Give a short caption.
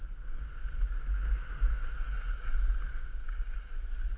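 Wind buffeting an action camera's microphone during a downhill ski run: a heavy, uneven low rumble. Over it runs a steady hiss of skis sliding on packed snow that swells and fades with the turns.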